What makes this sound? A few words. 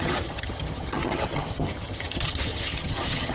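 baking soda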